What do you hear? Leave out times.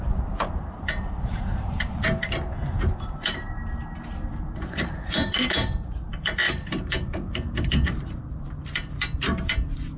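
Irregular metallic clinks, clicks and knocks of hand tools and hardware as an adjustable sway bar link is fitted to an SUV's front suspension, some strikes ringing briefly.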